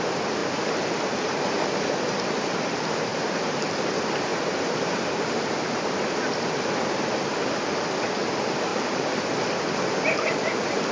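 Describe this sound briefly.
River rapids rushing steadily over and around rocks.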